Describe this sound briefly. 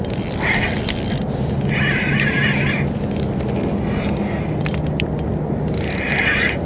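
Spinning reel being cranked against a hooked fish, its noise coming in several short spells.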